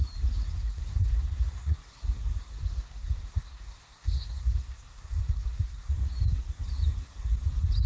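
Wind rumbling on the microphone, with faint short bird chirps about every second or so and a steady high hiss.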